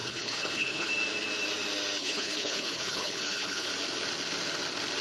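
Electric mixer grinder running steadily, its stainless steel jar grinding cooked rice and rice flour together into a dough mix.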